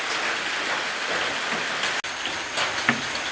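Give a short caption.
Light knocks of wooden slats being set onto a wooden shelf frame.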